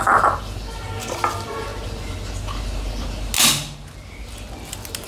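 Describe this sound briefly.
A few light knocks and clatters.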